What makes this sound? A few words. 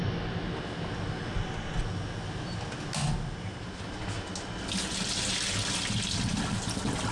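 water tap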